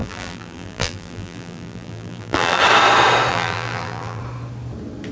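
A man sighing in exasperation. A short breath comes at the start, then a single click. About two seconds in comes a long, loud exhale through pursed lips that begins suddenly and fades over about two seconds.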